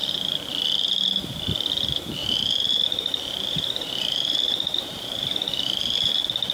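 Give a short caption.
Spring peepers calling.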